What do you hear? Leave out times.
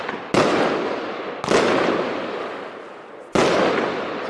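Jonathans Fireworks 'Showtime' 284-shot compound cake firing.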